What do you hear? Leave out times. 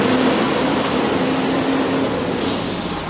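Road traffic passing close by: cars and trucks driving past with a steady rush of engine and tyre noise.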